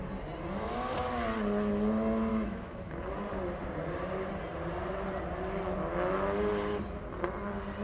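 Ford Fiesta gymkhana rally car's engine revving hard, pitch rising and falling in surges as the car drifts, with one sharp pop near the end.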